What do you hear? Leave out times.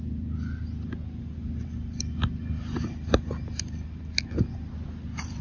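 Dry leaf litter and twigs crackling on a forest floor as feet move over it.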